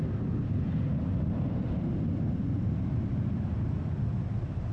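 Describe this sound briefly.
Boeing 737's twin jet engines at takeoff thrust during the takeoff roll and climb-out.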